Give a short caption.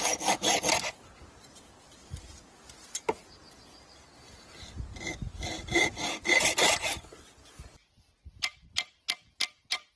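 Hacksaw strokes rasping through a thin metal pin rod, in two short spells.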